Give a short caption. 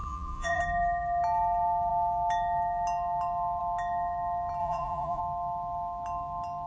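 Chimes ringing.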